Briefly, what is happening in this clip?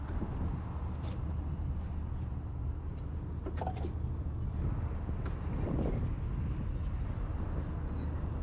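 Steady low rumble of wind on the microphone aboard a small boat on open water, with a few faint clicks.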